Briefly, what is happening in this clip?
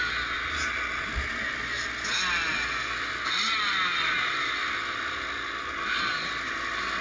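Dirt-bike engines idling, with the pitch rising and falling as the throttle is blipped now and then. A few short knocks sound over them.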